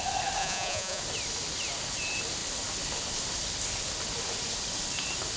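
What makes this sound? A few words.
rooster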